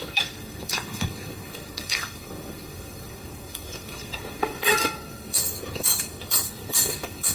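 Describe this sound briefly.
Metal spoon and fork clinking and scraping on a glass plate while eating, with chewing.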